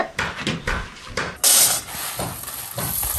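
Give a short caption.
Sandalled footsteps and small handling noises on a dry dirt floor.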